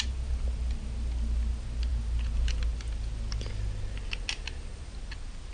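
Scattered light clicks and taps of plastic toy parts being handled and fitted together on a Transformers action figure, over a faint low hum.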